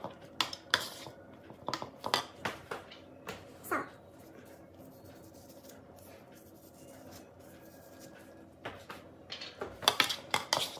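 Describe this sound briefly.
Plastic rice paddle scraping and knocking against a plastic mixing bowl as cooked rice is stirred: irregular clicks and scrapes.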